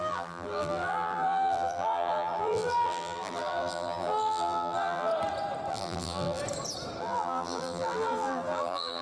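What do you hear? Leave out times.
A basketball bouncing on a sports-hall floor during play, with players' voices calling out, in the echo of a large hall.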